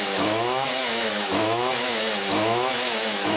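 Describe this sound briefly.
Stihl FS 75 trimmer's small two-stroke engine running on stale gas.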